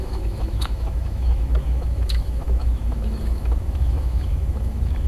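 Close-miked mouth sounds of a person chewing a mouthful of food, with three short sharp clicks spread through.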